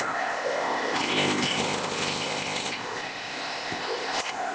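ATOLI TC-155 spin riveting machine running a riveting cycle on a car wiper pivot shaft, over the steady hum of its motor. A click at the start, then the spinning riveting head works the rivet for just under two seconds from about a second in, and a sharp click near the end.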